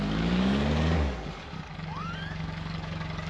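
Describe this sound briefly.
VW Kombi engine starting up.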